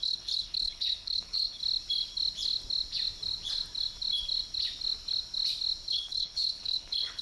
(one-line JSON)
{"title": "草湳溼地, 埔里鎮桃米里, Taiwan - Bird and Insects sounds", "date": "2016-07-13 04:55:00", "description": "in the wetlands, Bird sounds, Insects sounds", "latitude": "23.95", "longitude": "120.91", "altitude": "584", "timezone": "Asia/Taipei"}